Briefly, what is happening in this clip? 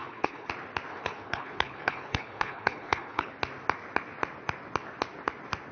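Standing ovation: a roomful of people applauding steadily.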